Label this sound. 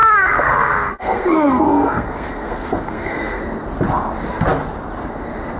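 child laughter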